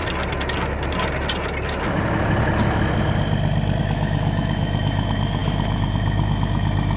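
Trailer landing-gear crank clicking rapidly for about two seconds. Then a semi truck's diesel engine comes up louder and runs steadily as the tractor-trailer pulls away with a loaded peanut trailer.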